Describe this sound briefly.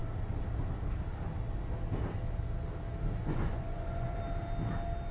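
E531-series electric train heard from inside its motor car while running: a steady low rumble of wheels on rail, with a motor whine of several tones slowly rising in pitch and a few scattered clicks from the track.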